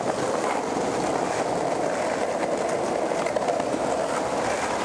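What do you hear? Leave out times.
Skateboard wheels rolling over sidewalk pavement: a steady rolling noise from several boards, broken by a few sharp clicks as the wheels cross cracks and joints.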